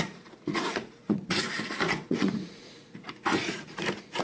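Cardboard box flaps and packing inserts rubbing and scraping as they are handled, in several short, irregular rustling bursts.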